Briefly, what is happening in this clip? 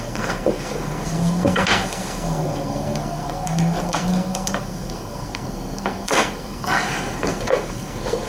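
Bench handling noise around a breadboarded fuzz-pedal circuit: a scattered series of sharp clicks and knocks as cables, jacks and parts are moved.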